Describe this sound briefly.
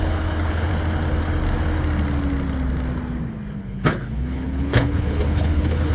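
Kubota SVL75-2 tracked skid steer's diesel engine running steadily as it pushes snow with a sectional pusher.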